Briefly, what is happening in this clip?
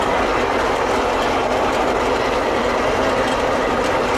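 Fortschritt E 303 self-propelled mower running under load as it mows, heard from inside the cab. Its diesel engine runs at raised revs under a steady mechanical clatter from the cutting header.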